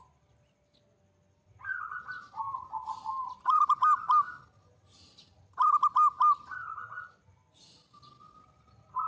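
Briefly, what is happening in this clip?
Zebra dove singing loudly.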